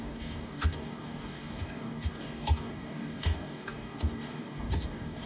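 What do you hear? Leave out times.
Computer keyboard keys tapped one at a time, about a dozen separate irregular clicks as a phone number is typed, over a faint steady hum.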